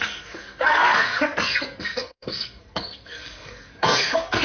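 A man coughing in several short fits, with the two harshest coughs near the end.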